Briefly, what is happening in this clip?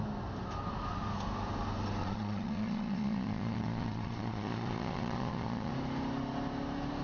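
Škoda Fabia RS race car's 1.9 TDI diesel engine under hard acceleration as it passes by, its pitch rising through each gear and dropping at the shifts.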